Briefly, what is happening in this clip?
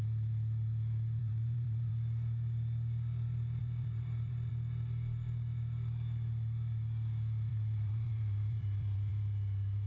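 Triumph Speed Triple 1050's inline three-cylinder engine running at low, steady revs as the bike slows to pit-lane speed.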